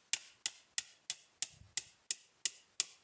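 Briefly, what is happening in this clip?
Small hatchet striking a wooden pole: a few scattered sharp knocks.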